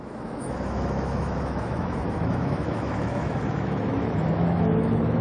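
Road traffic: cars driving along a city street in a steady wash of engine and tyre noise that swells up about half a second in and then holds.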